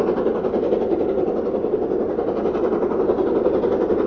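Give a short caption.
BR Standard Class 4 2-6-0 steam locomotive approaching with its passenger train: a steady, even rumble of the working engine and train.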